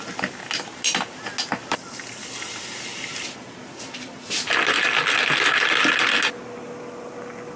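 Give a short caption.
Plain sparkling water poured over ice and plum syrup in a glass: a steady fizzing hiss with many sharp clicks of ice cracking and clinking.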